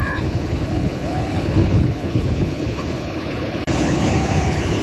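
Ocean surf breaking and washing up the beach as a steady rush of water, with wind buffeting the microphone. There is a brief dropout just before four seconds in.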